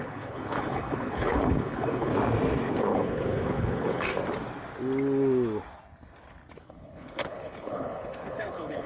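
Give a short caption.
Skateboard wheels rolling on concrete in a steady rumble, broken by several sharp clacks of the board hitting the ground.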